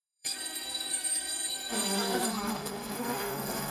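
A steady buzzing, hissing noise with a few thin, steady high tones, starting about half a second in; a lower buzz joins about halfway through.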